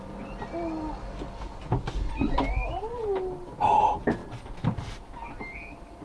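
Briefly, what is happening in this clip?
Humpback whale sounds heard inside a sailboat's cabin: squeaky calls that slide up and down in pitch, with a few deeper moans. Several loud knocks and thumps come in among them.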